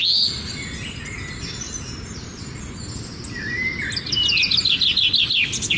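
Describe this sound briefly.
Small songbirds singing: fast, high trills and chirps in repeated phrases.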